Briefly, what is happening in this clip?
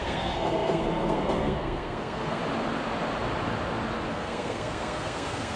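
Miami Metrorail train pulling into an elevated station, with a loud, even hiss.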